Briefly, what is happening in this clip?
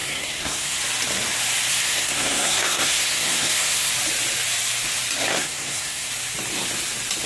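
Food frying and sizzling in a pan while a utensil stirs and scrapes against the pan in quick clicks and knocks.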